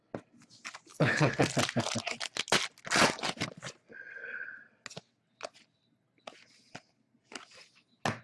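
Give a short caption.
Foil trading-card pack wrappers crinkling and tearing as packs are opened, in three loud bouts of rustling, with scattered clicks and taps of the cards being handled in between.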